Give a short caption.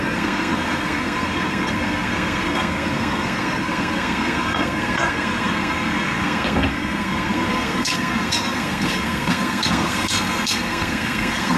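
A covered wok of vegetables cooking over a gas burner, with a steady rushing noise throughout.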